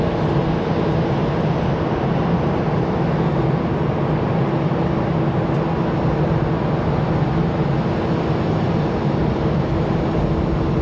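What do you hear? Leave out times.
Airbus A320 jet engines running at taxi power as the airliner rolls past close by: a loud, steady roar with a steady low hum through it.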